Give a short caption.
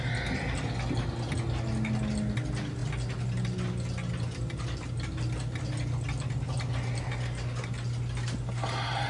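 Howard Miller 613-303 pendulum clock ticking, over a steady low hum.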